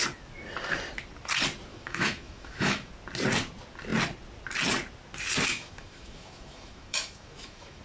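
Paintbrush scrubbing paint onto a canvas: a run of short scratchy strokes about every two-thirds of a second, then a pause and one last stroke near the end.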